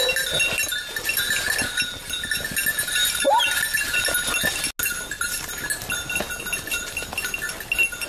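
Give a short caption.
Hunting hounds working a scent.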